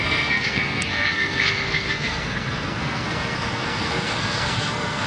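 MiG-31's twin D-30F6 turbofan jet engines running at low thrust during the landing roll: a steady rumble with a high whine that slowly falls in pitch as the engines wind down.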